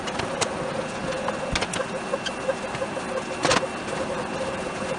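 Hard plastic knocks as cordless power tools are set down into a 3D-printed plastic organizer: a few separate sharp clacks, about three, over faint steady background noise.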